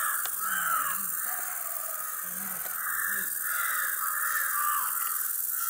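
Crows cawing over and over, a string of harsh calls one after another, with a steady high hiss behind them.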